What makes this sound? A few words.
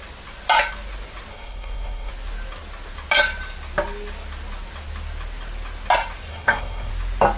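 spoon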